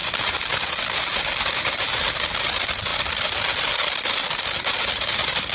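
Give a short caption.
Ground fountain firework crackling densely as it sprays sparks, with a steady hiss.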